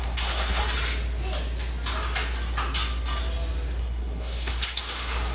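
Busy short-order kitchen: metal utensils scrape and clatter at the grill over a steady low hum, with two sharp knocks about four and a half seconds in.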